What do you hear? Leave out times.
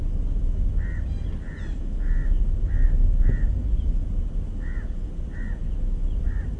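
Crows cawing again and again in runs of short, harsh calls.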